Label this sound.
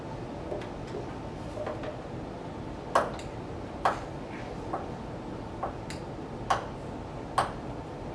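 blender jar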